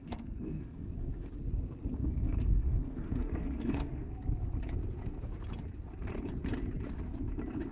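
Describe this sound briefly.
Kona hardtail mountain bike rolling fast over a dirt forest trail: continuous tyre noise with frequent clicks and rattles from the chain and frame over roots and bumps, and wind rumbling on the microphone.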